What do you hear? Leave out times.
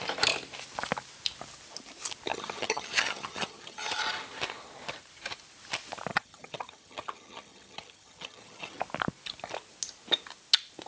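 Close-miked chewing of red dragon fruit chunks in a creamy sauce: wet biting and mouth sounds with many small sharp clicks, going on steadily.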